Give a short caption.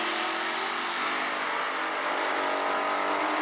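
Drag launch: a blown big-block Chevy V8 pickup and another car accelerate hard down the strip, their engines fading as they pull away.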